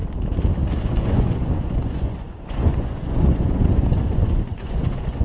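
Wind rushing over the camera microphone and knobby tyres rolling on a dirt trail as a mountain bike descends at speed, a steady rumble that dips briefly a little under halfway through.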